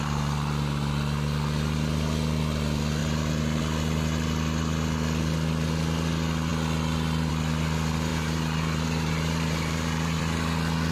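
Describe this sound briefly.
Diesel tractor engine working hard under load while dragging a heavy harrow through sand.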